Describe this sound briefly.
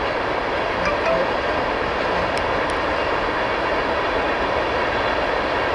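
Freight train of tank cars rolling past, a steady noise of wheels running on the rails.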